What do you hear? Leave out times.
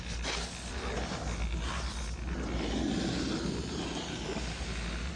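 Wind rumbling on the microphone during a chairlift ride.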